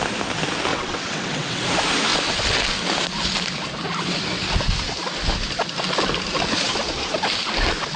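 Bicycle being pushed through brush: irregular rustling and crackling of vegetation with scattered clicks and knocks.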